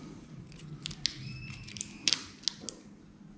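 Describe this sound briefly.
Paper stencil backing being peeled off and the stencil and masking paper being handled and pressed down by hand.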